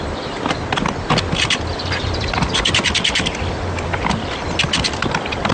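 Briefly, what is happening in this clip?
Metal clicking and scraping of a hand ratchet working on the trolleybus's original battery connections, in quick runs of clicks.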